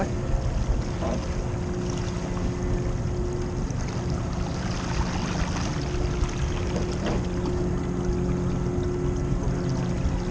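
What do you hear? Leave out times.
Rowing shell gliding with its oars at rest.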